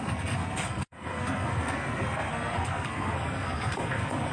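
Busy street ambience: steady traffic noise mixed with background voices and scattered clicks and clatter. The sound cuts out completely for a moment about a second in, then resumes.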